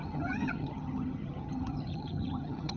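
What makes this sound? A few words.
monkey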